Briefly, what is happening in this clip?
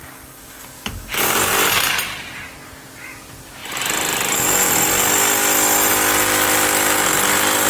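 Electric hammer drill boring into a wall, run in four bursts.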